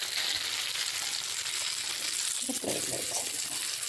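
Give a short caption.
Stingray fish pieces frying in hot coconut oil in a non-stick pan, a steady sizzle with fine crackling, while a metal spatula moves the pieces about and lifts them out.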